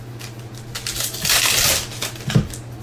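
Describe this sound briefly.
Foil wrappers of 2017-18 Panini Select basketball card packs being torn open and crinkled by hand, in irregular bursts of rustling and crackling.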